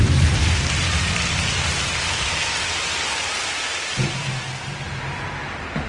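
A rock band's final struck chord dying away: cymbals and amplified guitars ringing out into a long, slowly fading wash of noise. A single low thump about three and a half seconds in.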